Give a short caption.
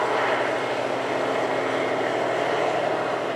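Long diesel-hauled container freight train rolling past.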